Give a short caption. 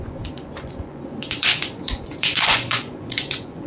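Clear plastic wrapping crinkling and crackling as it is handled and pulled off a hard-shell suitcase. The rustling comes in short crackles.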